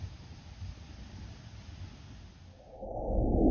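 Low wind rumble on the microphone. About two and a half seconds in, a loud, muffled whoosh swells up as an edited transition effect into the channel's logo.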